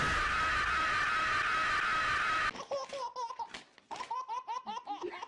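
A very loud jumpscare scream cuts in suddenly and stops dead after under three seconds. A baby then laughs in quick repeated bursts.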